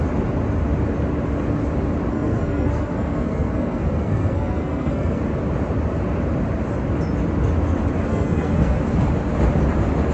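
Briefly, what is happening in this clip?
R143 subway car in motion, heard from inside the car: a steady rumble of wheels on the rails with a faint steady hum.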